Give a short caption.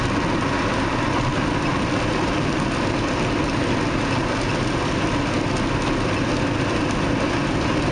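Steady road and engine noise of a car driving on an expressway, heard from inside the cabin, with no change in level.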